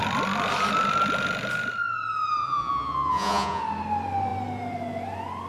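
A wailing siren: its pitch climbs over about two seconds, sinks slowly, then climbs again near the end.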